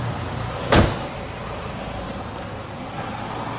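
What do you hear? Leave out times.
BMW G30 5 Series bonnet pulled down and shut.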